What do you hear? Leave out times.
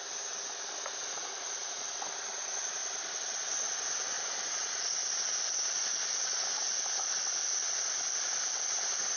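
Wilesco D14 model stationary steam engine hissing steadily with escaping steam as it runs.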